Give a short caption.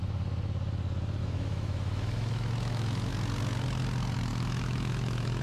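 Off-road utility vehicle engine running under varying throttle.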